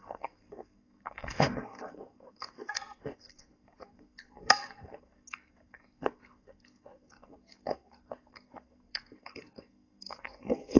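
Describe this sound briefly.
Close-miked chewing of spicy instant noodles, with many wet mouth clicks and smacks and several loud huffing breaths, the eater panting from the chili heat.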